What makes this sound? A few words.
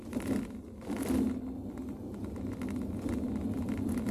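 car brakes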